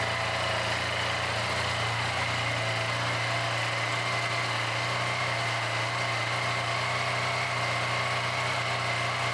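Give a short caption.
QJ Motor SRK 400RR sport-bike engine idling steadily.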